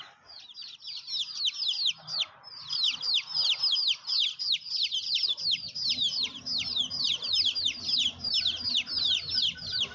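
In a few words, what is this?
chick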